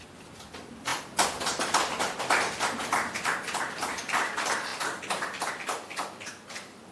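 A small audience applauding with scattered hand claps. The clapping starts about half a second in and dies away near the end.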